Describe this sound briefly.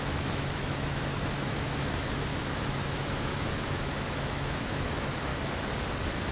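Steady rushing airflow noise on the built-in microphone of a keychain camera riding on a Cularis RC glider in flight.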